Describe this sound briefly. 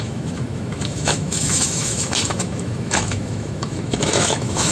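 Rustling and crinkling of paper sachets and a plastic glove as vanilla sugar is shaken out into a glass bowl, with a few light clicks.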